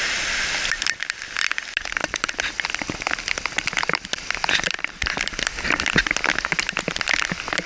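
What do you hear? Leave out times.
Heavy rain falling.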